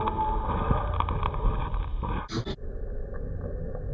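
Slowed-down, muffled sound of a Zippo lighter flame as orange peel oil is squeezed into it: a faint low rumble with light ticks. A brief sharp click comes about two and a half seconds in.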